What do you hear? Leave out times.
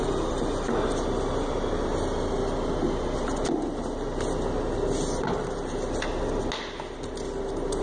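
Plastic air filter housing lid on a 2005 Hyundai Elantra being seated and pressed down by hand: a handful of sharp plastic clicks and knocks at irregular intervals.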